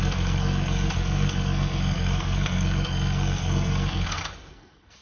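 Marcos 3-litre GT's engine idling steadily after a cold start, heard at the tailpipes; it stops about four seconds in and dies away.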